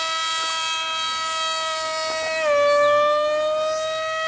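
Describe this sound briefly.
Electric motor of a 3S-powered foam RC plane in flight.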